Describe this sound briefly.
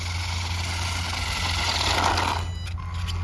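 Battery-electric radio-controlled car's motor whining as it drives.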